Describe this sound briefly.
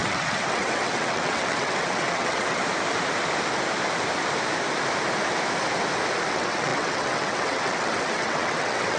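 Fast mountain river rushing through rapids, white water pouring over rocks in a loud, steady rush.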